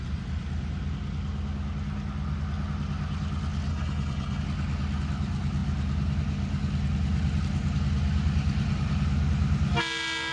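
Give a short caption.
TasRail DQ-class diesel locomotives hauling a container train, their engines running with a low drone that grows louder as they approach.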